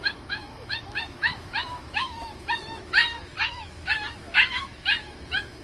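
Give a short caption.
Australian Shepherd puppies whimpering and yipping.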